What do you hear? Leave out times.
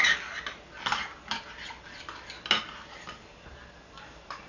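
Metal spoon stirring a creamy dressing in a bowl, scraping and clinking against the bowl in a few separate strokes.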